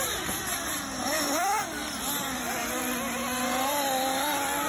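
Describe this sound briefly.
Several radio-controlled 1/8-scale off-road buggies racing, their motors whining and revving up and down in overlapping rising and falling pitches.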